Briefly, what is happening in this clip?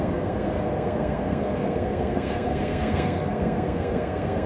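Steady mechanical room hum, unchanging throughout, with a few constant whining tones in it, and scattered light clicks of chopsticks and a plastic spoon against a plate.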